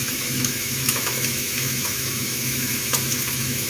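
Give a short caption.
Egg and wild asparagus frying in a pan, a soft steady sizzle with a few faint ticks.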